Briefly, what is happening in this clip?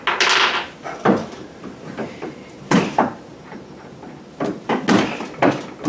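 Sharp metal clicks and knocks from hands working at the head of a single-stage reloading press.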